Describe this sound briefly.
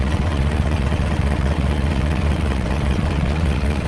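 Jeep engine idling steadily, heard from inside the open-sided vehicle.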